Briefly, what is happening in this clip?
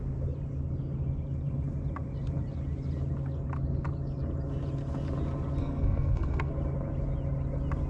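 Boat motor running steadily, a low hum, with scattered faint ticks above it.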